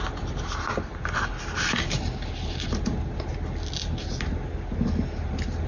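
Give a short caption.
Hands handling paper planner pages and stickers: irregular short scrapes and rustles of paper sliding on a wooden desk and sticker edges being picked at, with scattered light taps, over a faint low hum.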